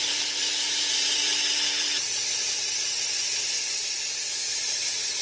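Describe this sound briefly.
Work Sharp WS3000 belt sharpener's motor running with a steady hum while a kitchen knife's edge is held against the moving coarse-grit abrasive belt in the angle guide.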